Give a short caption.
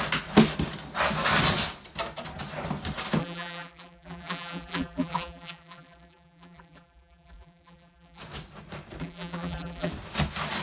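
A dog tearing and chewing at a cardboard box: many short, irregular crackles, rips and scrapes of cardboard under its paws and teeth.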